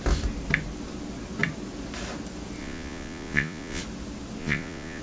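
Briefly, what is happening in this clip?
Typing on a smartphone's on-screen keyboard: about ten short, unevenly spaced clicks, one per key pressed.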